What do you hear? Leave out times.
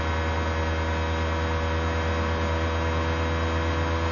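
Steady, faint electrical mains hum with a stack of fixed overtones, unchanging throughout.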